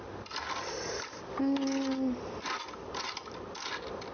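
Eating sounds: chewing and quick clicks of utensils against dishes, with a short closed-mouth hum of enjoyment about one and a half seconds in.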